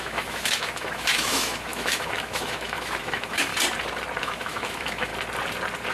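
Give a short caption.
Two big stainless-steel stockpots of pork-bone and dried radish-greens stew boiling on the stove: a steady bubbling crackle.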